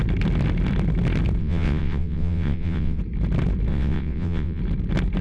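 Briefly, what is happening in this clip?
Mountain bike riding along a trail, heard through a camera clamped to the handlebars: a constant loud rumble with many small knocks and rattles as the mount shakes over the ground, and wind buffeting the microphone.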